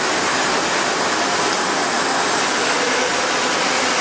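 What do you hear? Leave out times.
A 2.5 m by 1.3 m flatbed UV printer running through a print job.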